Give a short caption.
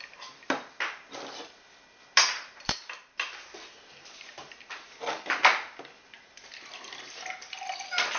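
Ice cubes rattling and clinking in a Boston cocktail shaker (steel tin over a mixing glass), with sharp knocks of glass and metal.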